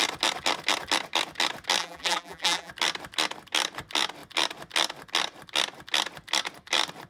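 Pampered Chef manual food processor worked by its pull cord: a quick, even series of ratcheting strokes, about four a second, as the spinning blades chop and blend an avocado dip in the bowl.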